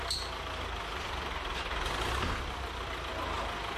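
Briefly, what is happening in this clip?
Diesel tractor engine idling steadily.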